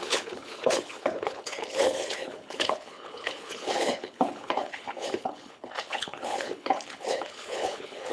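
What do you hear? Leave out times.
Noodles being slurped hard and often, in hissing gulps, with chewing between them. Chopsticks click against paper cups and empty cups rustle and knock as they are handled and stacked.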